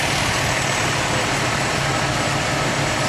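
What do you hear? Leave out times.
Diesel engine of a fire department aerial ladder truck idling and creeping forward in traffic, a steady low engine note.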